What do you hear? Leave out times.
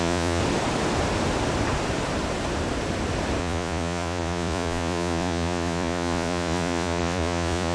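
Steady rushing noise of ocean surf, swelling and easing slowly.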